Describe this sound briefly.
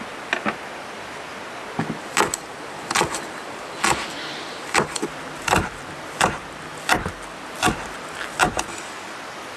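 Knife chopping green onion on a wooden cutting board.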